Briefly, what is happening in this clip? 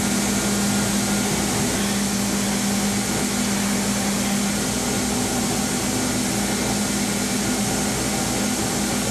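Belt grinder running steadily while a knife handle is shaped against the belt, a constant motor hum with belt hiss.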